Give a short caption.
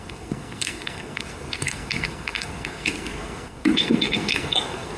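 Small plastic clicks and taps as the white dropper cap of a frosted glass gel-remover bottle is unscrewed and pulled free, with long nails tapping on the bottle.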